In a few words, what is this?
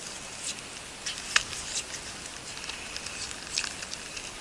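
goshawk feeding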